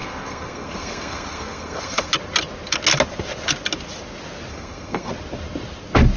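Small sharp clicks and taps from handling inside a car's cabin, bunched together about two to three and a half seconds in, then a single heavy low thump near the end.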